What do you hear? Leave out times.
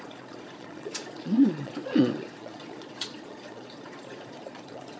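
Close-up eating sounds.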